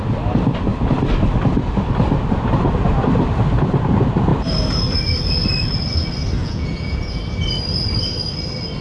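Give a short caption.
Boat Mail Express passenger train running with a dense rumble of wheels on track.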